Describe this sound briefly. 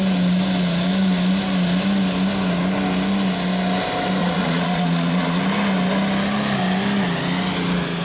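Pulling tractor's engine at full throttle dragging a weight-transfer sled down the track, its pitch wavering up and down through most of the pull.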